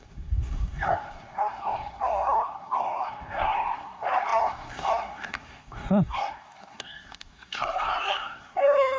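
Beagles baying on a rabbit's trail: a run of short, repeated barks through most of the stretch, ending in a longer drawn-out howl near the end.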